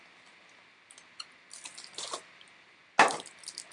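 Cardboard trading-card hanger box being torn open by hand, without a cutter: faint scratching, then a sudden loud rip about three seconds in, followed by small crackles of the packaging.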